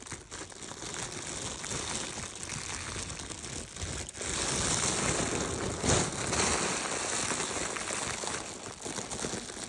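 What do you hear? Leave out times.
A clear plastic bag crinkling and rustling without a break as it is handled, a dense crackle that swells louder in places.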